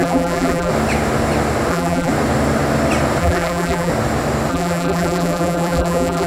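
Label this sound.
background noise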